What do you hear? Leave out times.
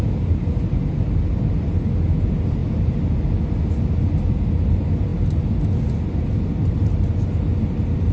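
Steady low rumble inside an Airbus A320 cabin on descent for landing, from the jet engines and air rushing over the airframe, with a faint steady hum above it.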